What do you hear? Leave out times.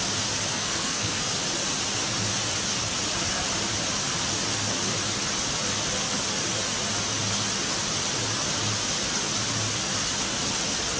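Steady rushing noise at an even level.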